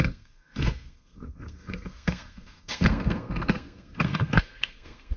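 Handling noise as the camera is picked up and moved: irregular rustling with light knocks and clicks.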